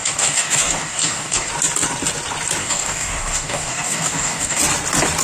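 Kitchen knife cutting air-dried herring on a glass cutting board: scattered light clicks and taps, coming more thickly about four and a half seconds in.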